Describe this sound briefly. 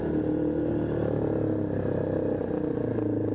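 Motorcycle engine running steadily while riding.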